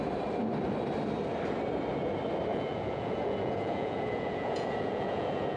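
Cat Linh–Ha Dong line metro train running between stations: a steady rumble of wheels on the rails, with a faint high whine held throughout.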